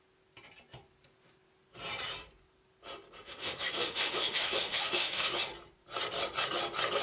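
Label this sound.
hacksaw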